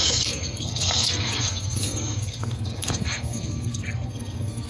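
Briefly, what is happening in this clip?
Kittens scrabbling and being handled in a cardboard box: claws scratching and bodies bumping on the cardboard.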